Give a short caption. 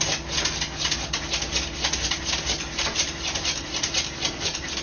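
A dog digging and scratching at a surface: a fast, continuous run of short scratches with a steady low hum underneath.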